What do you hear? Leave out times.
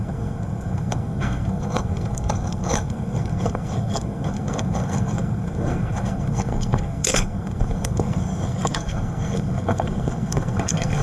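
Box cutter scraping and slicing through a taped parcel's wrapping, with scattered sharp clicks and crackles of the packaging being handled, over a steady low hum.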